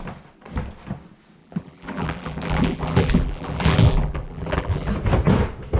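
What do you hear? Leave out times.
Cardboard fireworks case and the cakes inside being handled: irregular rustling and scraping with sharp knocks.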